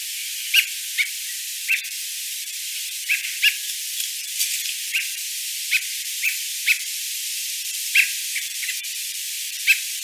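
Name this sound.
robin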